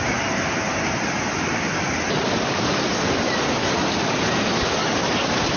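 Floodwater rushing in a muddy torrent, a steady loud rushing noise. About two seconds in it cuts to another steady rushing noise.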